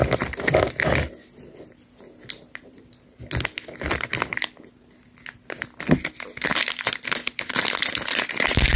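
Hands opening a small cardboard box and pulling out a plastic-wrapped folding diamond sharpener: scattered rustles and light clicks, a near-silent pause about one and a half seconds in, then denser crinkling and tearing of packaging that is loudest just before the end.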